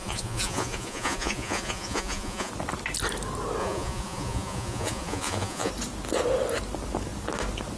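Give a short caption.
Close-miked eating of a chocolate-coated Magnum ice cream bar: chewing, with irregular crisp cracks of the chocolate shell being bitten and wet mouth clicks.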